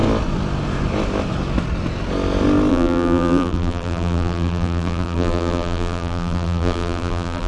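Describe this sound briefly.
Dirt bike engine under the rider's throttle.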